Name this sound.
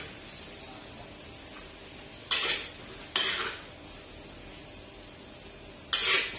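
ladle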